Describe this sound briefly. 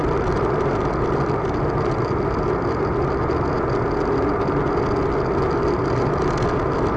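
Steady engine and wind noise of a vehicle travelling along a road, loud and unchanging.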